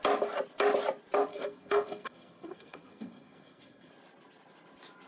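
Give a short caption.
A heavy hardwood block knocking against a wooden workbench as it is set down and handled.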